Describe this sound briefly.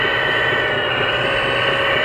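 Hydraulic pump of a 1/14-scale radio-controlled hydraulic CAT 330D excavator whining steadily as the machine digs and swings, its pitch sagging and recovering slightly as the hydraulics take load.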